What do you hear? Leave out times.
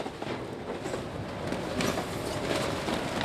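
Spiked compaction roller of a roll-packer rolling over cardboard in an open steel container.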